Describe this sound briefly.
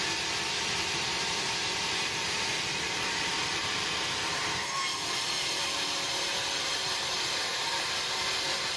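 Sawmill saw running under power and cutting lengthwise through a large log, a loud steady whine and rasp of blade in wood.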